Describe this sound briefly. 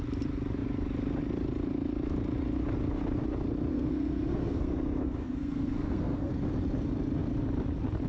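Motorcycle engine running steadily on the move, with the engine note easing off briefly a few times, over steady wind and road noise.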